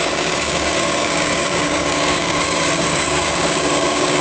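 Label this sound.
milling machine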